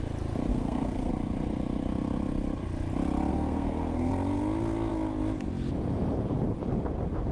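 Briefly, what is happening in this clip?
Voge 300 Rally's single-cylinder engine running as the bike is ridden, its pitch stepping and swooping up and down with throttle and gear changes.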